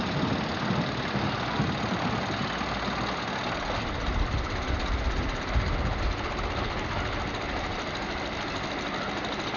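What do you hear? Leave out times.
Amusement-park ambience: crowd chatter mixed with the steady mechanical noise of rides running.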